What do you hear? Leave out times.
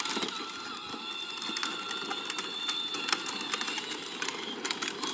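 Battery-powered ride-on toy Jeep driving: its electric drive motors and gearbox whine steadily while the hard plastic wheels rumble and crackle over rough asphalt.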